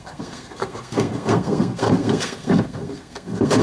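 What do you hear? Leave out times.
Hollow 3D-printed lightweight PLA canopy being handled and fitted onto a large model jet fuselage.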